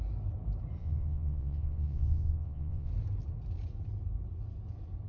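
Car moving slowly, heard from inside the cabin: a steady low rumble of engine and tyre noise.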